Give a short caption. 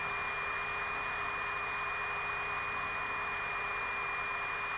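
Corded electric drill spinning up and running steadily as it bores out a screw hole in an RV screen-door crossbar.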